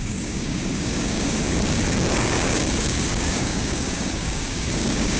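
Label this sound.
wind noise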